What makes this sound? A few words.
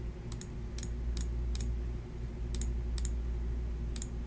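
clicks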